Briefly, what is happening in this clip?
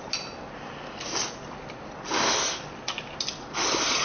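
People slurping thick ramyeon noodles.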